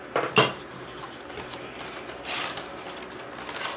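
Reed basket spokes and weaver handled during hand weaving: two sharp clicks near the start, then a soft scraping rustle about two and a half seconds in.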